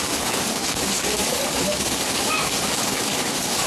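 Heavy rain pouring down steadily on a flooded lane and roofs, with a few faint voices in the distance.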